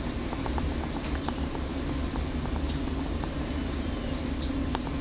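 A steady low rumble with a few faint, sharp clicks scattered through it.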